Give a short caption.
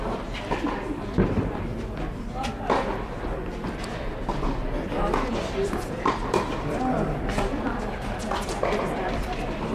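Tennis balls being struck by rackets and bouncing on an indoor hard court, a string of sharp pops and knocks with echo from the hall, over background voices talking.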